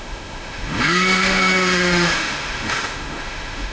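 A dirt bike engine revved up sharply about a second in, held at steady revs for just over a second, then let back down.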